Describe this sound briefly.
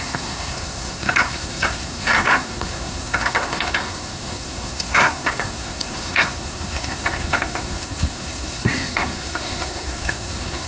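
Perplexus Rookie plastic maze sphere being turned in the hands: faint, irregular clicks and ticks as the ball rolls and knocks along the plastic track.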